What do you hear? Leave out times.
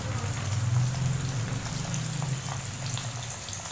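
Soaked split chickpeas (chana dal) sizzling and crackling as they fry in a shallow layer of hot mustard oil in a metal wok, with a steady low hum underneath.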